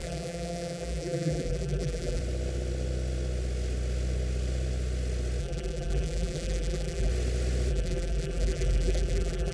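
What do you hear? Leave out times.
2015 Subaru WRX's turbocharged flat-four with a muffler-delete axle-back exhaust, idling just after start-up.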